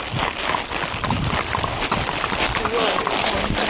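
Hoofbeats of ridden horses, a quick run of short irregular strikes over a steady rushing noise.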